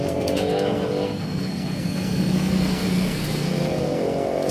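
A motor vehicle's engine running close by, its pitch sliding down in the first second, holding steady through the middle, then rising again near the end. A few light metallic clicks from the spoked rim being handled.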